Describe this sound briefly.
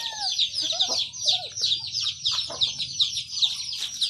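A steady, high-pitched chorus of insects chirring in a fast even pulse, with chickens clucking here and there beneath it.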